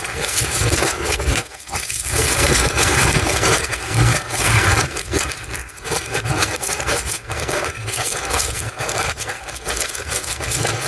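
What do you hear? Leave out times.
Zen Magnets neodymium ball magnets clicking and rattling as strands of them are handled and laid onto a magnet-ball structure, with dense irregular clicks as the balls snap into place.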